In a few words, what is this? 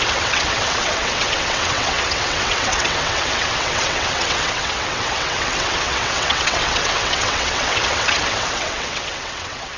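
rain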